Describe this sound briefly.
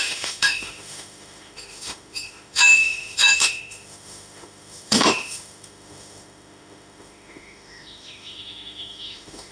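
A small hatchet chopping and striking sticks. A few sharp chops come first.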